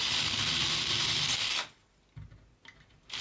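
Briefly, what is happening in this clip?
Cordless drill spinning a 2 mm bit through the Kreg hinge jig's guide into MDF, boring the small pilot holes for the hinge screws. Two steady runs of drilling.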